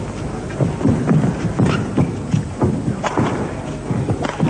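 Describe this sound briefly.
Badminton rally: sharp racket strikes on the shuttlecock mixed with the players' footfalls and lunges on the court.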